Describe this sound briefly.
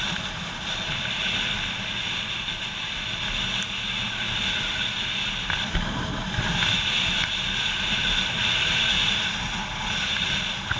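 Motorcycle riding at road speed, heard from the bike itself: a steady mix of engine running and wind rushing over the microphone.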